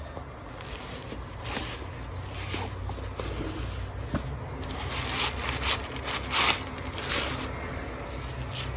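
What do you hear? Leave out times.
Rustling and soft scraping of cardboard and fabric as a shoebox is opened and leather sandals are drawn out of their cotton dust bags.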